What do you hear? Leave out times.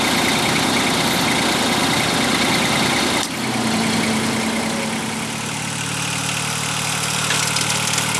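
MacTrac compact tractor's engine running steadily, with its front-mounted 175 cm rotary mower deck.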